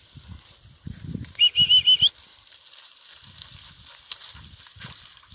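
A quick run of five short, high chirping notes about one and a half seconds in, the last one rising, over soft irregular rustling of steps through brush.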